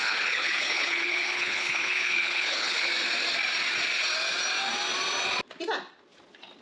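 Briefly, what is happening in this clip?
Small handheld electric air pump running steadily as it inflates an air mattress.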